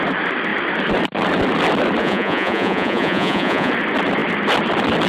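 Strong wind rushing over the microphone with road traffic alongside, a loud steady roar; the sound cuts out for an instant a little under one and a half seconds in.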